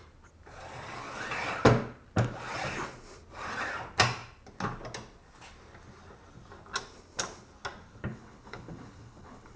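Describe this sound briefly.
Workbench end vise being cranked open by its bar handle: the screw and pine jaw rub and slide.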